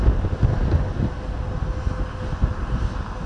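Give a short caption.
Wind buffeting an outdoor microphone: an uneven low rumble that surges in gusts, over a faint steady hum.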